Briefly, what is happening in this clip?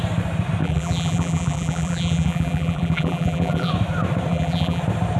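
Songbird chirping.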